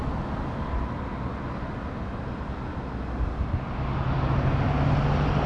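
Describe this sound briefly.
Loaded Western Star logging truck driving past on the highway.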